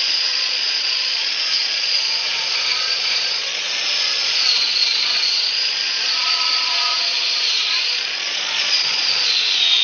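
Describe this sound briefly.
Handheld electric angle grinder running against a welded metal frame.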